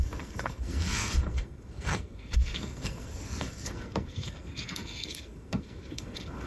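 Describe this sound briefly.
A cat eating dry kibble from a dish: faint, irregular crunching and clicking as it chews, with a few louder crunches scattered through.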